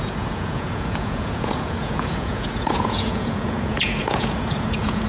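A few sharp knocks, the loudest about halfway through and two more close together later, over steady background noise with a low hum.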